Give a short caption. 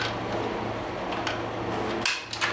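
Plastic toy assault rifle being handled, its parts giving a run of light clicks and knocks.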